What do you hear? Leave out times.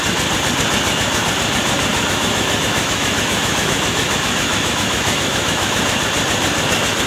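Trailer-mounted mobile rice mill running steadily: its engine drives the husker and polisher, giving a dense, even mechanical din that does not change.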